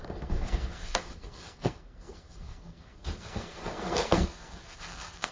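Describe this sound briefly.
Cardboard shipping box being handled and items pulled out of it: irregular rustling, scraping and knocks of cardboard, with one sharper knock late on.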